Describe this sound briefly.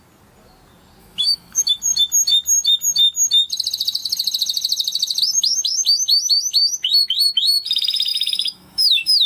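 Domestic canary singing: a held whistle.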